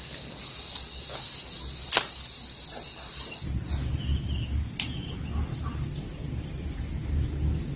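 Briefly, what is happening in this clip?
A string of sharp, separate clicks and snaps at irregular intervals.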